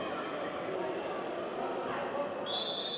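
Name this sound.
room ambience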